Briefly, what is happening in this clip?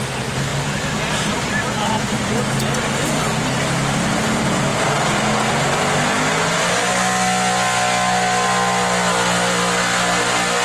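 Square-body Chevrolet pickup's engine pulling a weight-transfer sled in a stock truck pull.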